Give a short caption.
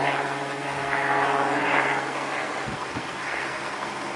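Safetran mechanical railroad crossing bell ringing with rapid, continuous strikes while the warning lights flash.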